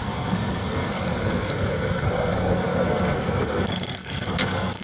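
Fishing reel being cranked, its gears whirring steadily as line is wound in, with two short higher rasps near the end.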